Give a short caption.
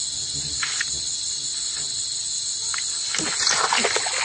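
Night-time chorus of crickets and other insects, a steady high-pitched trilling, with a few short rustles and knocks.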